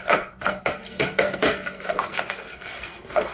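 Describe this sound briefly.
Wire whisk beating a sweetened egg mixture in a plastic mixing bowl: a run of irregular clicking, rattling strokes as the sugar is whisked in to dissolve.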